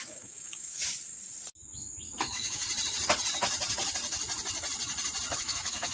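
Insects chirring in a steady high-pitched drone, with a few light ticks over it. The sound drops out for an instant about two seconds in.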